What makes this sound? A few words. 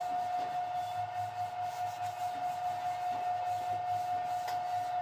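machine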